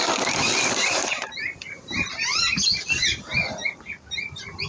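A second and a half of loud rustling, then many short, rising, squeaky chirps from small cage birds in the aviary, repeating several times a second.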